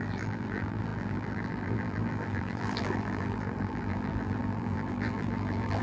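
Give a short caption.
Ducks quacking repeatedly over a steady low motor hum.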